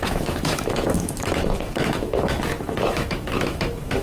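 Footsteps of several people walking on a wooden hallway floor, with clothing rustle: irregular taps and thumps throughout.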